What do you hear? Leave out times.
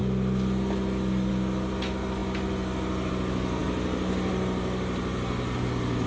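Twin-turbo Lamborghini Huracan V10 idling loudly.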